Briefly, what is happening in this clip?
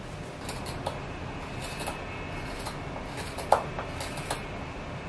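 A carving knife cutting into a small block of birch wood: a series of short, irregular scraping cuts with a few sharp snicks.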